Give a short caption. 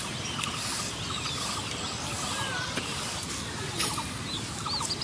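Birds chirping outdoors.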